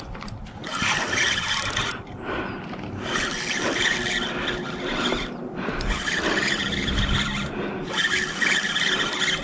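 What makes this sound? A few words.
fishing reel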